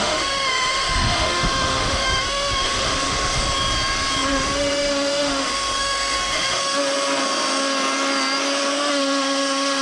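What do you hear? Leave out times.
Milwaukee M18 Fuel cordless chainsaw running under load as its chain cuts deep through a thick log: a steady electric motor whine whose pitch dips and wavers as the cut bogs it down.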